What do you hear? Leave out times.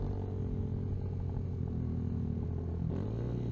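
Kawasaki Z125's small single-cylinder four-stroke engine running under way at a steady cruise.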